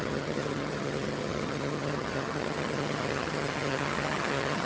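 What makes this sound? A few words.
ocean waves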